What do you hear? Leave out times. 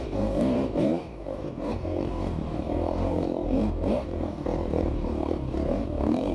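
2016 Kawasaki KX450F dirt bike's single-cylinder four-stroke engine under way, its pitch rising and falling over and over as the throttle opens and closes and the gears change. Short knocks and rattles from the bike running over the rough track are mixed in.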